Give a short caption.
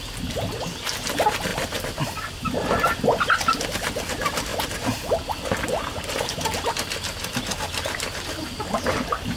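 Clothes being hand-washed in a plastic basin of water, with irregular splashing and sloshing, while water runs from a pipe into an overflowing bucket.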